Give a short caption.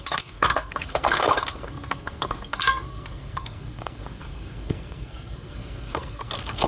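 Bursts of clinking and scraping as a utensil works against a metal basin while chili paste is mixed, in three spells with pauses between. A steady high insect drone runs underneath.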